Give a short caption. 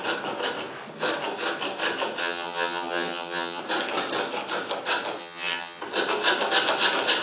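Knife blade scraping blistered black paint and white corrosion off a Harley-Davidson Dyna Low Rider S aluminium lower fork leg. The paint is lifting where the metal has corroded beneath it. A continuous rapid rasping scrape of fine strokes, with a few brief pauses.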